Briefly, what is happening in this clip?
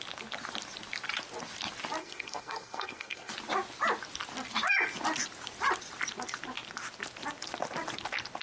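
Yellow Labrador puppies lapping and nosing at a stainless steel saucer feeding dish: a busy patter of small wet clicks and taps against the metal.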